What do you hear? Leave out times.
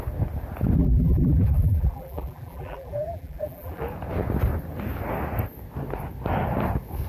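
A plastic toy bat hitting a light toy ball.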